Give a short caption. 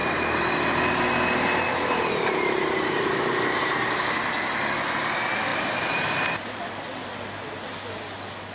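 Buses running in street traffic.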